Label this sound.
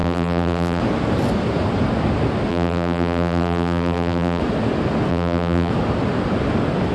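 river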